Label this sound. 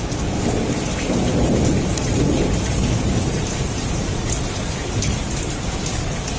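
thunder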